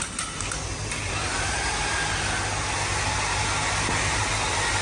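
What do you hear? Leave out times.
Air-driven valve vacuum tester hissing steadily as its cup is held over the exhaust valve ports of a cylinder head, checking how well the valves seal on their seats, with a few sharp clicks as the tool is set down and moved between ports. The readings come out somewhat weak, so the valve seats are to be recut.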